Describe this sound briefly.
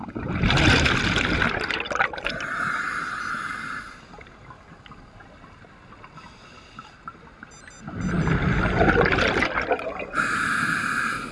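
Scuba diver breathing through a regulator underwater.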